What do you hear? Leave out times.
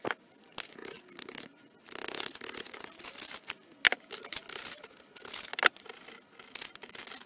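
Metal hand tools scraping caked rust and grime off an old vise, with many sharp knocks and clinks of steel on the vise's metal throughout.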